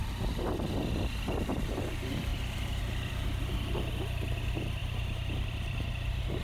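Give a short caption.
Yamaha FZ-09's crossplane inline three-cylinder engine idling steadily.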